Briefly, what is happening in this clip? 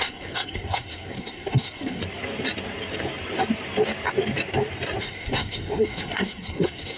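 Soft chewing and faint, irregular mouth clicks from someone eating fried udon noodles with her mouth closed.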